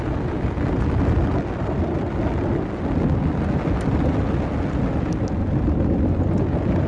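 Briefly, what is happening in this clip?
Thunderstorm: steady, heavy rain with low rolling thunder.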